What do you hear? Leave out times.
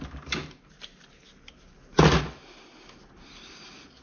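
Hand work on a motorcycle engine.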